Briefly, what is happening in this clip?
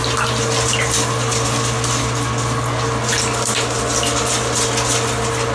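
Bathwater sloshing and splashing as guinea pigs paddle in a shallow tub.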